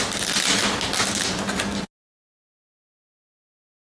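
Nylon backpack fabric rustling with rapid ticking as the REI Ruckpack 40's stow-away strap cover is zipped around the pack. It stops abruptly about two seconds in, giving way to dead silence.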